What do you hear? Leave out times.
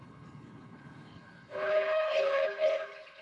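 A passing train's low rumble, which stops abruptly.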